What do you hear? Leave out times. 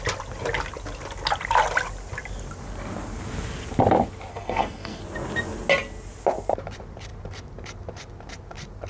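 Water splashing and dripping in a steel bucket as peeled bottle gourd is rinsed by hand, with scattered knocks and clinks of steel vessels.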